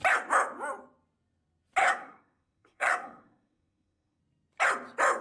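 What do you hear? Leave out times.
A pit bull-type puppy barking: a string of short, high, sharp barks, singly or in quick twos and threes, with brief pauses between.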